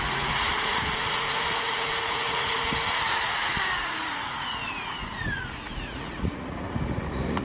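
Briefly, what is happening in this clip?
Electric drill drilling out the retaining roll pin of a motorcycle ignition lock cylinder. It makes two long runs, each winding down in pitch as the trigger is let go.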